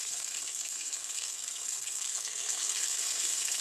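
A piece of chicken frying in hot oil in a cast-iron pot: a loud, steady sizzle.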